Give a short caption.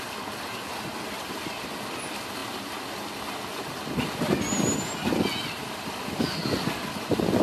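Outdoor crowd ambience around a dolphin pool.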